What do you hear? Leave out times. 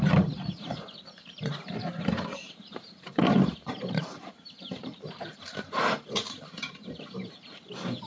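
Chickens clucking among scattered knocks and bumps.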